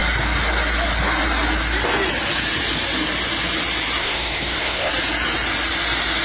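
Fire hose jet spraying water onto burning rubble, a steady hiss of spray and steam, with a single sharp knock about one and a half seconds in.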